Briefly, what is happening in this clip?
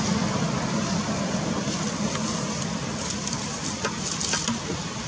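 Steady outdoor background noise, a low rumble with hiss that eases slightly, with a couple of faint clicks.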